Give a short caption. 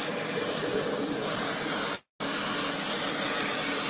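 Handheld MAP-gas torch burning with a steady hiss as its flame sears the crust on cooked beef short ribs.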